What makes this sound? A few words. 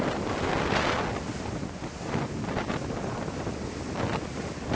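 wind and waves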